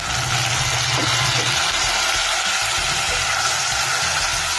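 Chopped tomatoes dropping into hot oil with browned ginger, garlic and onion: a loud sizzle that swells as they go in and holds steady, with a wooden spatula stirring them through.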